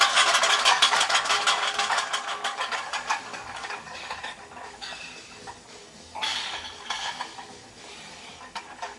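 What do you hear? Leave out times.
Metal rattling and clinking of the weight plates on a heavily loaded barbell during squat reps.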